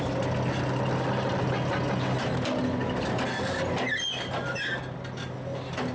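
Excavator diesel engine running steadily under load while an NPK SV500 dual-cylinder hydraulic crusher works into reinforced concrete, with repeated cracking and crunching of concrete. About two-thirds of the way in there are a few short high squeals.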